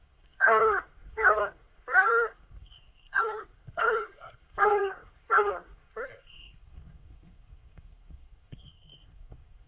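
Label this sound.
dog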